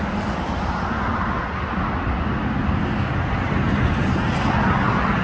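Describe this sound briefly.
Steady road traffic noise.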